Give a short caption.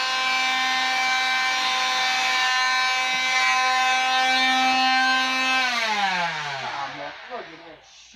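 Handheld electric grinder running at a steady high whine.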